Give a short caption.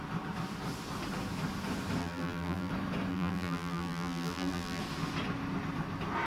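Ruffinatti IM30 machine running: a steady mechanical hum.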